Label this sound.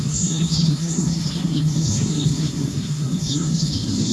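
bird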